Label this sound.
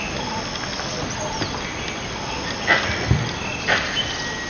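langur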